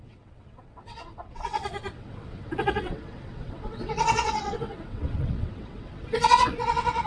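Goat bleating repeatedly: a series of short, wavering bleats a second or so apart, starting about half a second in, with the loudest two near the end.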